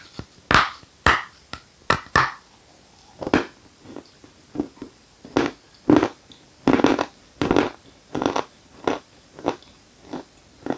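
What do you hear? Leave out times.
Edible chalk of the "Giant" variety being bitten and chewed.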